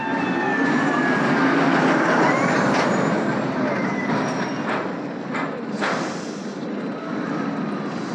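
Roller coaster car running over steel track: a steady rolling rumble that peaks about one and a half seconds in, with a few high gliding squeals and three sharp clacks.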